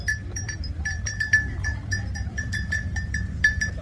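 A small bell on a grazing cow clinking irregularly, several times a second, at one fixed pitch, over a low steady rumble.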